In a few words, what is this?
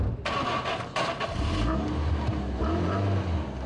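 car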